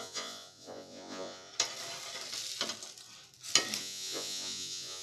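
Green gram batter pancake sizzling gently in a non-stick frying pan while a metal spatula scrapes across the pan to work under it for flipping, with a few sharper scrapes about two seconds in and near the end.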